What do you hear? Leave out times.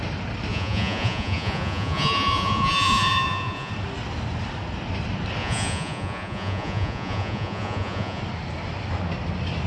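Double-stack intermodal well cars of a Norfolk Southern freight rolling past with a steady low rumble of steel wheels on rail.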